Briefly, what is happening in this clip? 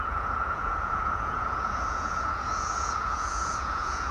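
Chorus of periodical cicadas (Brood X) in the treetops.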